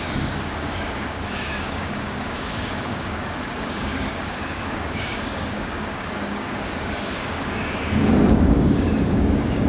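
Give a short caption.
Steady rain on a thunderstorm.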